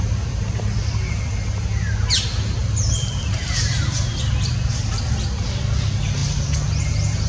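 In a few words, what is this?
birds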